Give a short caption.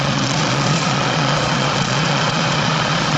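Tractor-mounted forestry mulcher with swinging forged-steel hammers, its rotor running and shredding branches and brush into chips, over the tractor's steady engine.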